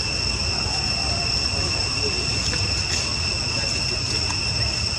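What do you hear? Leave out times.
Insects trilling steadily in one high, even tone, over a low rumbling background.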